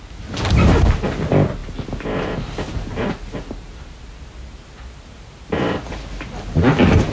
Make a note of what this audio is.
Sound effects > Objects / House appliances
A couple of bedcreak sounds getting into and out of the bed. Could be used as someone is getting into bed or for other purposes, lol. Wanted to give back to this community because of the amount of sounds I used from here.
bed, bedroom, creak, creaking, old, squeak